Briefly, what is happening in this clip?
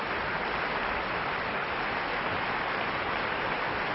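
Large audience applauding, a thick, even clapping that holds steady at one level throughout.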